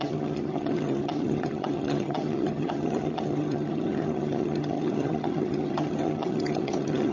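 Bicycle rolling along a rough asphalt road: a steady rumble of tyres on the pavement, with irregular sharp clicks about two a second.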